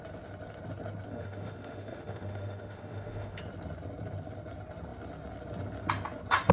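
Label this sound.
spoon in pot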